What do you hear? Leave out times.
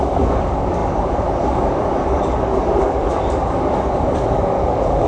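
Electric commuter train running, heard from inside the car: a steady rumble of wheels and track.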